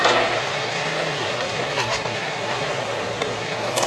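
Steady hum and drone of running air-conditioning equipment, with a couple of light clicks about two seconds in and near the end.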